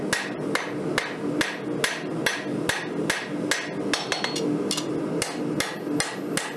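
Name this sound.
hammer on anvil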